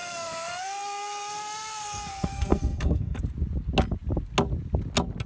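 Chainsaw running at high revs as it cuts a flat notch into a round wooden fence rail, its pitch dipping briefly under load, then cutting off suddenly a little over two and a half seconds in. After that a hammer gives a rapid series of sharp strikes, about two to three a second, driving a pole barn spike (shank nail) through the rail into the post, with wind rumbling on the microphone.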